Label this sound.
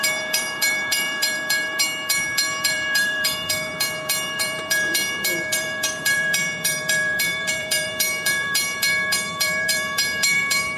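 crossing bell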